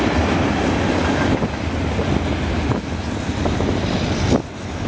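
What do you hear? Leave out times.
Freight cars of a manifest train (covered hoppers, tank cars, a gondola) rolling past: a steady rumble of steel wheels on rail, with scattered clicks and knocks as the wheels cross rail joints.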